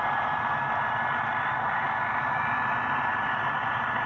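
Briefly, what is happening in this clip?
HO-scale ScaleTrains ET44AC model diesel locomotive running at full throttle while it strains against a pull meter in a pull test.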